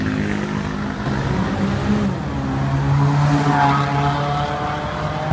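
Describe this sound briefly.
2011 Suzuki Swift running through an aftermarket axle-back exhaust with dual exits while driving. The exhaust note climbs with the revs and drops sharply at each gearshift.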